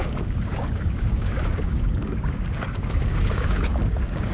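Water lapping and sloshing against a kayak hull on open ocean swell, with a steady low wind rumble on the microphone.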